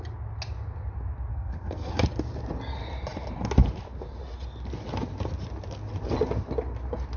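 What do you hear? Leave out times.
A cardboard box being handled and opened: scattered scratches, taps and knocks as fingers pick at the packing tape and turn the box.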